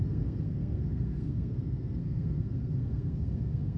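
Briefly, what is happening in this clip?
Boeing 747-8 cabin noise on final approach with the flaps extended: a steady low rumble of engines and airflow.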